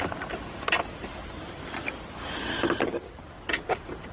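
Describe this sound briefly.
Light scattered clicks and taps of a screwdriver fitting a 5/16 bolt by hand.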